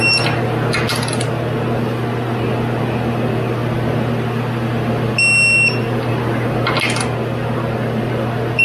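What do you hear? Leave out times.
Socket ratchet clicking through a few short strokes as the thermostat housing bolts on a Subaru EJ25 boxer engine are snugged down, over a steady low hum.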